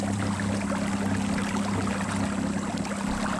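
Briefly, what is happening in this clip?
Steady rush of water pouring through a lake spillway, with a low steady hum underneath.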